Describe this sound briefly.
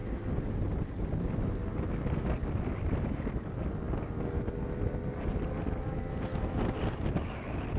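Wind buffeting the microphone of a Gilera scooter riding at road speed, with the engine and tyre noise running steadily underneath.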